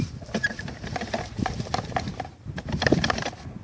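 A hand shaking and handling a model plane's fuel tank after flights: irregular light knocks and rustles, with the little petrol left inside sloshing. It sounds almost empty.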